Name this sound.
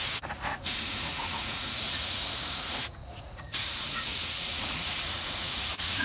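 spray paint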